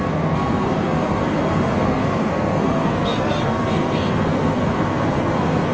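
Steady noise of highway traffic on the interstate, with a few short high chirps about three seconds in.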